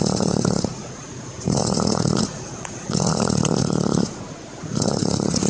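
Baby raccoon purring in its sleep: four faint, pulsing purrs, each under a second long, about a second and a half apart.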